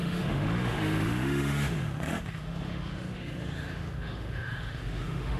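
A small ATV engine revving up about half a second in, its pitch rising, then easing back, with a sharp knock just after. A low steady engine hum runs underneath throughout.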